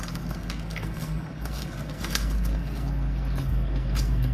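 Biting into a crispy fried chicken fillet wrapped around mac and cheese, then chewing with the mouth closed: many small crunches of the breading.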